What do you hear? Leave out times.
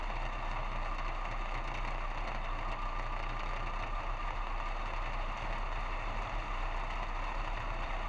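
B-Mod dirt track race car's V8 engine heard from inside the cockpit, running steadily at low revs.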